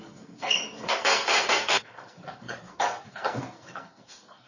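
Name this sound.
welder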